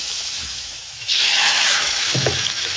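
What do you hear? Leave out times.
Butter frying in a pan with a steady sizzle.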